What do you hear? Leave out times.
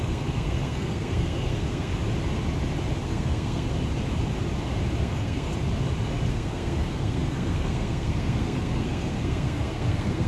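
Steady rumble of airflow and engines on the flight deck of a Boeing 767-300ER descending on final approach.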